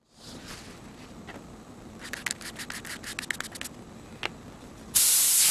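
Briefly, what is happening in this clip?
Rapid scratching and rubbing of a drawing tool on paper, in two runs.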